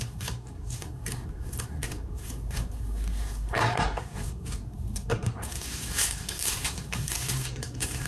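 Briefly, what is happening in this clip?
Plastic packaging crinkling and rustling in irregular bursts as a bubble mailer and clear plastic sleeves are handled.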